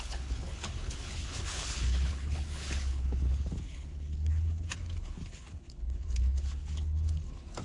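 Light clicks and rustling of a 2020 Ram's plastic center dash bezel and its wiring connectors being handled, over an uneven low rumble on the microphone that swells and fades several times.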